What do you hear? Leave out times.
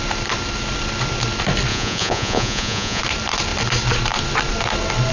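Guinea pig foraging and feeding in loose hay: irregular small crackles, rustles and clicks, scattered unevenly, over a faint steady hum.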